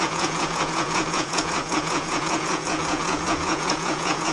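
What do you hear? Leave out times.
Countertop blender motor running, grinding dry annatto seeds with corn flour into colorau, with a fast pulsing rattle.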